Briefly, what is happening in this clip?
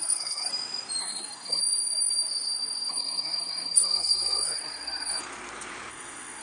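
Street traffic.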